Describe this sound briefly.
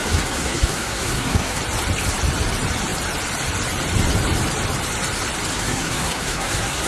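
Steady rain with low rolls of thunder.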